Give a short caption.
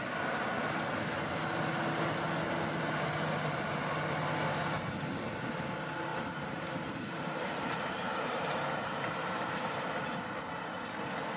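Deutz-Fahr 6155 tractor's diesel engine running steadily under load while it pulls a power harrow and disc cultivator through the soil.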